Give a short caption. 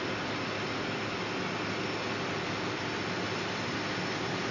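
John Deere combine running, a loud steady whir of engine and machinery heard from right beside the machine.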